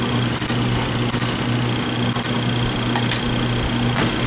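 A few faint, sharp clicks, most of them in quick pairs, over a steady low hum.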